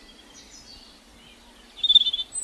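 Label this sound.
songbird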